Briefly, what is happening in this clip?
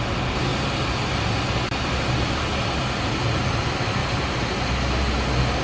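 Steady low rumble with a hiss of background noise, unchanging throughout.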